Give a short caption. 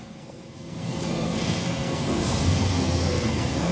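Busy repair-shop background noise.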